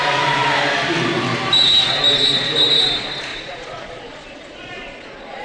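Gymnasium sounds during a basketball game: crowd noise fading after a made basket, with ball bounces. About one and a half seconds in, a referee's whistle is blown for about a second.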